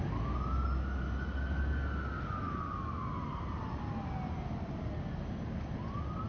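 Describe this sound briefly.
A fire engine's siren wailing.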